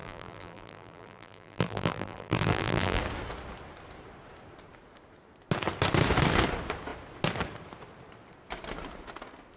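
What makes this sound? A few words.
fireworks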